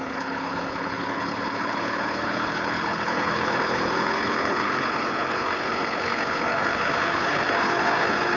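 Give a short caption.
Ducati 1098's L-twin engine heard from a mount on the bike, running at moderate, gently rising and falling revs with a rush of wind noise.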